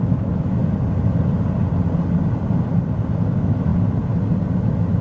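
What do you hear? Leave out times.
Steady low road and engine rumble inside a car cabin at highway speed, with no change throughout.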